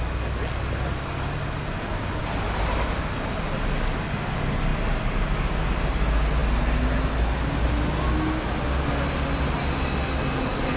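Street traffic beside a row of double-decker buses: a steady low diesel engine rumble over general street noise, with a low engine hum coming in about two-thirds of the way through.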